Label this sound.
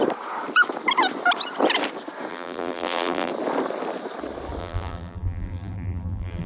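animal calls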